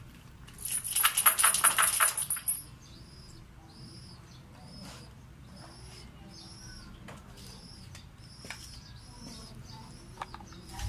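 Electric arc crackling in a loud burst of about two seconds, starting about half a second in. Afterwards a bird chirps over and over, a short high call about every three-quarters of a second, with a low thump near the end.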